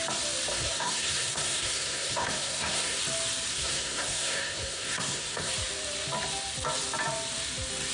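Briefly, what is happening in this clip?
Chicken pieces and sliced onion sizzling in oil in a stainless steel sauté pan, stirred with a wooden spoon that knocks and scrapes against the pan again and again.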